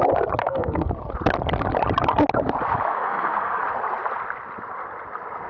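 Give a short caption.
Shallow sea surf washing and lapping against a camera held at the waterline.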